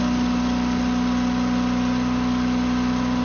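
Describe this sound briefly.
Harbor Freight chipper shredder's Predator 212cc single-cylinder four-stroke engine running steadily while shredding cardboard.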